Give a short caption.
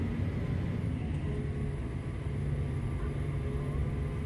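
Komatsu HD785-7 haul truck's V12 diesel engine and drivetrain running steadily under way, heard from inside the cab as a loud, even drone.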